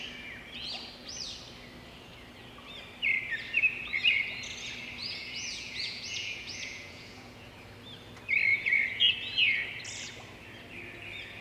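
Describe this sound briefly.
A small bird chirping and trilling in quick rapid runs.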